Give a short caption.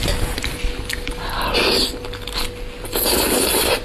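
Cooked lobster shell being cracked and pulled apart by hand.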